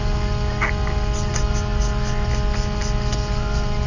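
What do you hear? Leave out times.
Steady electrical mains hum.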